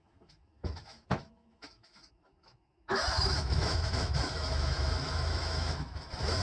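A tracked skid steer's engine runs briefly and cuts off, then comes a quiet stretch with a few knocks. About three seconds in, the engine of a Stone Wolfpac 3100 ride-on double-drum roller starts abruptly and runs steadily.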